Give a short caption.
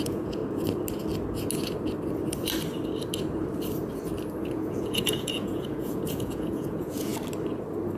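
Small plastic pieces handled by hand.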